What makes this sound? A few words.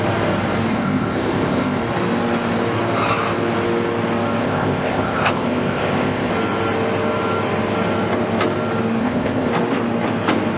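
engine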